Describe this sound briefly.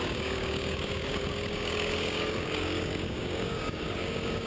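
Go-kart engine heard from on board, running at high revs.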